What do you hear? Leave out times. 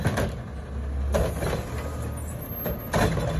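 Front-loader garbage truck with a Curotto-Can cart-lifting arm working at the curb.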